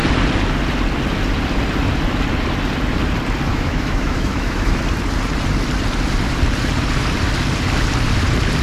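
Sailboat motoring under its engine: a steady low running hum mixed with wind noise on the microphone and water rushing past the hull.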